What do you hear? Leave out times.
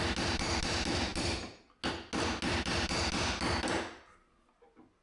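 Hammer tapping a blunt-ended file against the fuel pump retaining nut to knock it loose.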